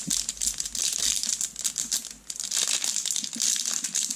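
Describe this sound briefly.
Foil wrapper of a baseball card pack crinkling and crackling as it is handled and pulled open.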